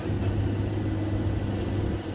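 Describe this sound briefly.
Diesel engine of a heavy land-clearing machine running steadily at working speed, with a constant tone held over the engine drone.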